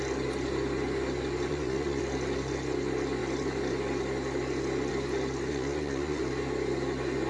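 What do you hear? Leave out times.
Axis drive of a CNC hot-wire foam cutter, its stepper motors and ball screw running as the wire carriage moves.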